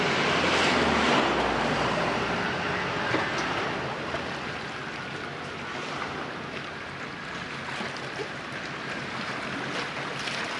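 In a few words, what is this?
waves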